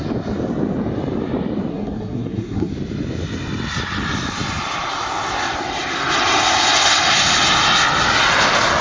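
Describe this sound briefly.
Radio-controlled scale model Fouga Sylphe flying past under its small jet engine.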